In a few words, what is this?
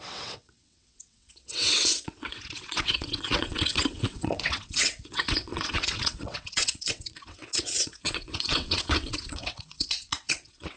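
eating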